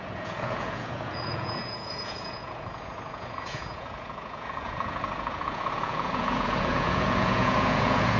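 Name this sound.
truck engine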